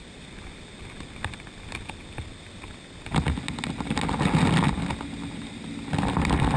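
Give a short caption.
Muffled underwater sound picked up through a camera housing on the riverbed.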